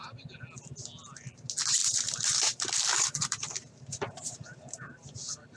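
Wrapper of a 2015-16 Upper Deck SP Authentic hockey card pack being torn open and crinkled: a run of irregular ripping and rustling about one and a half to two and a half seconds in, with fainter handling noise around it.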